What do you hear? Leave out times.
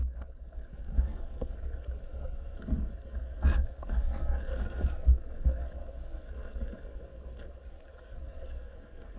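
Muffled water sloshing and gurgling around an underwater camera just below the surface, over a constant low rumble, with irregular short knocks.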